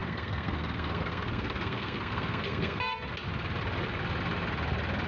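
A vehicle engine running steadily, with one short horn toot about two and a half seconds in.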